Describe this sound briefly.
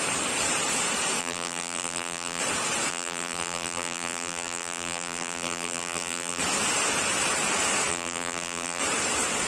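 Rain pouring steadily, a dense, even hiss with no thunder or separate drops standing out.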